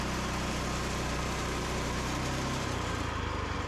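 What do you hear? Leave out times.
Woodland Mills HM122 portable bandsaw mill's small gas engine idling.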